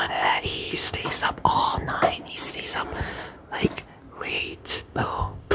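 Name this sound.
whisper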